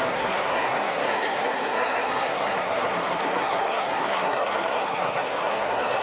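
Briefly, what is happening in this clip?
Passenger coaches of a steam-hauled train rolling past, a steady rumble of wheels on the rails.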